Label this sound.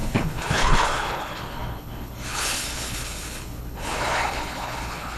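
breathing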